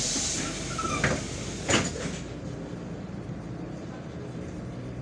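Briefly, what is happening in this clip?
MAZ 105 city bus's pneumatic doors working.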